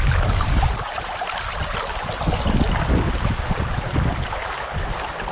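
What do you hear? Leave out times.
Wind buffeting the microphone in strong gusts over choppy lake water.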